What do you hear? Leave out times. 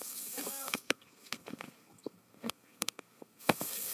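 Bathroom sink tap running water into the basin.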